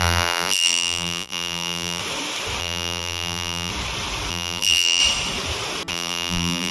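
Two short, bright chime-like pings about four seconds apart, each a clear ringing tone that dies away within about half a second, over a steady background hiss.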